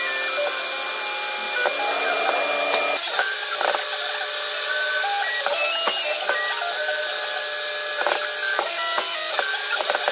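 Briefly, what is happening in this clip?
CNC-converted Precision Matthews PM-25MV mini mill cutting a wooden block with a small end mill. The spindle and cutter make a steady high whine.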